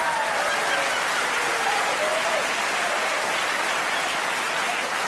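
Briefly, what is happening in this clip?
Theatre audience applauding, with some laughter.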